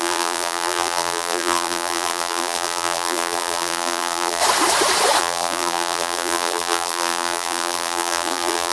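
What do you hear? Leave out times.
Creek water running and trickling steadily, with a light gurgle.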